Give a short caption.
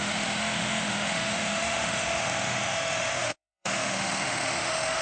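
Lifted mud-bog truck's engine running hard at high revs as it churns through a mud pit.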